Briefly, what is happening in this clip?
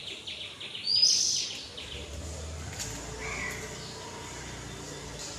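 House sparrows chirping.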